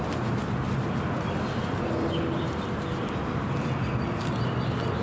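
Juniper bark tinder rustling softly as it is rolled, twisted and torn between the hands, over a steady low hum.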